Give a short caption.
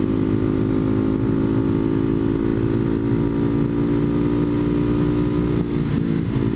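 Kawasaki KLX250SF's single-cylinder four-stroke engine running through a Muzzy aftermarket exhaust at a steady cruise.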